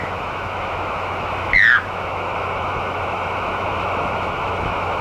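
Steady hiss of an open radio channel, with one short chirp falling in pitch about two seconds in.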